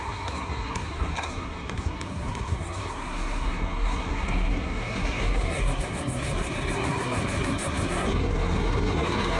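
Low, steady outdoor rumble, like road traffic, that grows louder over the last couple of seconds.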